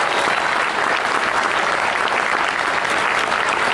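Audience applauding: many people clapping steadily, a dense patter of hand claps.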